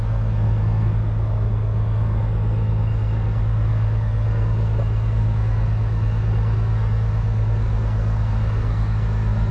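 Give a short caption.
Diesel engine of a Peterbilt semi truck heard from inside the cab, running with a steady low drone as it drives at low speed.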